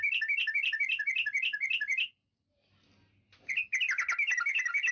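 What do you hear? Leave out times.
Yellow-vented bulbul (trucukan) singing in loud bursts.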